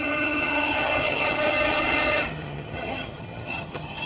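Gas-powered RC boat's small two-stroke engine running at a steady high pitch, then the revs drop sharply about two seconds in and waver low before picking back up near the end.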